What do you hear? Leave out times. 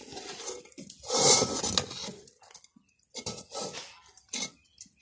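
Hot sugar syrup poured from a metal karahi into a metal pot of roasted gram flour and nuts.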